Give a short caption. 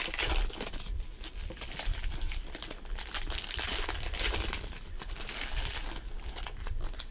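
Foil trading-card pack wrappers crinkling and tearing on and off as packs are opened by hand and the cards handled.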